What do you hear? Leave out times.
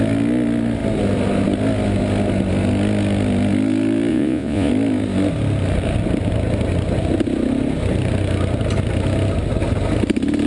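Yamaha Warrior 350 ATV's single-cylinder four-stroke engine under hard riding, revving up and dropping back again and again as the throttle is worked and gears change.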